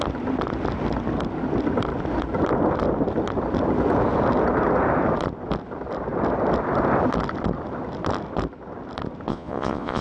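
Bicycle rolling along a concrete path, with steady rolling and wind noise on the microphone and frequent irregular sharp clicks and rattles as the bike jolts.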